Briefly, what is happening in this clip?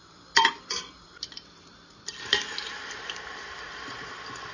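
A quick series of sharp metallic clicks and, further on, bouts of clatter from a steel ladle and a stainless steel pot.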